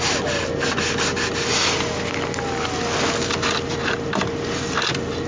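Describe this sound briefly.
Plastic dashboard air-vent louvres and adjuster wheel being moved by hand: rubbing and scraping with a few sharp clicks.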